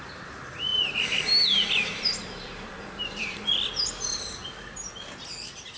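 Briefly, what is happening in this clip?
Birds chirping.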